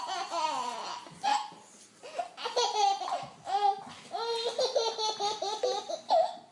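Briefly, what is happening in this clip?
A baby laughing in repeated high-pitched bouts.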